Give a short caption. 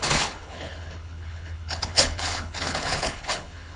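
Utility knife cutting through carpet along a guide strip at the tile edge.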